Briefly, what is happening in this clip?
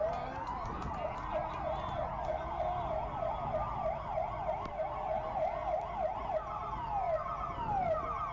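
Several fire-truck sirens sounding at once, wailing and yelping out of step with each other so their rising and falling pitches overlap.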